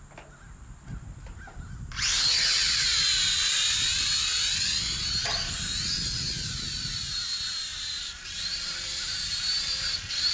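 Syma X5C mini quadcopter's small motors and propellers whining, coming in loud and close about two seconds in, its pitch wavering as it moves around near the microphone.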